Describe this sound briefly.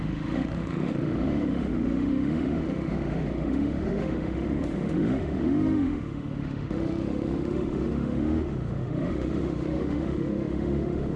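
KTM four-stroke single-cylinder enduro bike engine, heard from on the bike, revving up and down over a dirt trail with chassis clatter.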